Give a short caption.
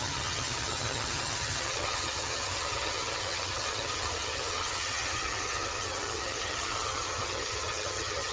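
Handheld hair dryer running in a steady airy rush, blow-drying hair after a haircut.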